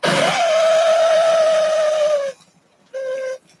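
Bong hit being lit and drawn on: a steady whistling hiss, sinking slightly in pitch, that starts suddenly and cuts off after about two seconds. A second, shorter whistle follows about half a second later.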